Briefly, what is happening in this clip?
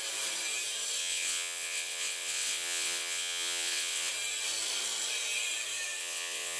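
Angle grinder cutting through a steel mounting plate.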